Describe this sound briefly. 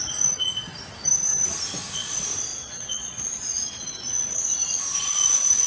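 Bilevel commuter train coaches rolling slowly by, their wheels giving a steady high-pitched squeal.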